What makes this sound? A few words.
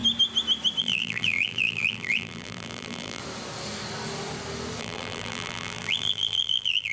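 leafbird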